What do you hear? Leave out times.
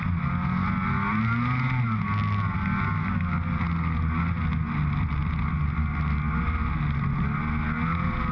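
Snowmobile engine running hard under the rider, its pitch rising and falling several times as the throttle is opened and eased.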